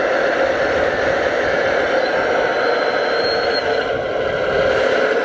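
Remote-control model construction machine running with a steady engine-like drone.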